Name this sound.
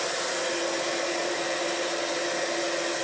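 hair dryer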